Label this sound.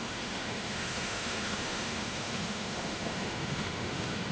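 pouring liquid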